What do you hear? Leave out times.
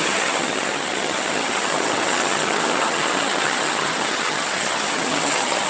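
Small surf breaking and washing up a sandy beach.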